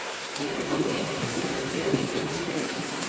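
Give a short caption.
Heavy rain falling steadily, with thunder rumbling in about five slow rolls.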